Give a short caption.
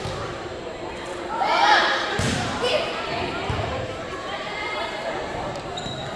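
Indoor volleyball rally: a volleyball is struck, and players and spectators call out, with the sound ringing in the gym.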